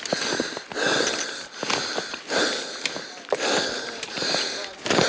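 Footsteps crunching through snow, about one step a second, with small sharp snaps of twigs underfoot.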